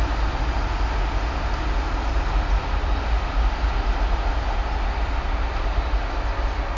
all the mornings of the ... - jan 29 2013 tue